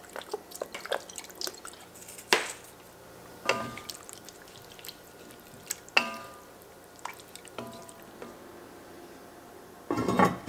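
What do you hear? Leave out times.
Metal tongs clicking against an enameled cast iron Dutch oven as beef chunks are dropped back into the pot.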